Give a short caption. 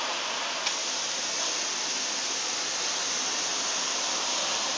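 Tile and grout cleaning wand spraying water onto floor tile under vacuum extraction: a loud, steady rushing hiss. The hiss thins briefly several times as the wand's spray eases off and comes back.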